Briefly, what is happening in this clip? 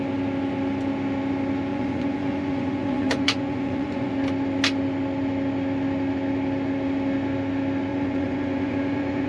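John Deere track tractor running steadily under load as it pulls a planter, heard from inside the cab as an even drone with a steady hum.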